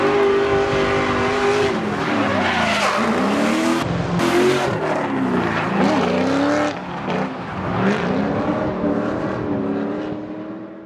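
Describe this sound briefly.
Drift car engine at high revs over screeching tyres. The engine note holds steady.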